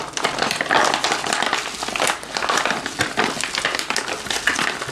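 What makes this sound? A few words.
plastic wrap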